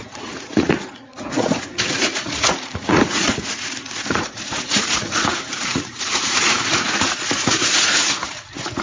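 Christmas wrapping paper being torn and crumpled off a gift box: continuous rustling and ripping with sharp crackles, and a longer, louder crinkling stretch about two thirds of the way through.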